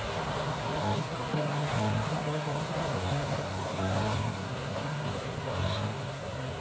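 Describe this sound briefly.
Kubota M95-series tractor's diesel engine running under load while it maneuvers through mud.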